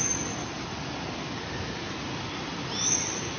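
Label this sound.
bird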